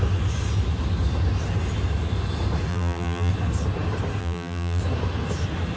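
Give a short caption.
Double-stack intermodal freight train passing over a grade crossing.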